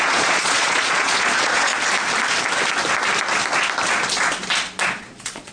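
Audience applauding: a burst of dense clapping that starts all at once, holds for about five seconds, then dies away into a few scattered claps.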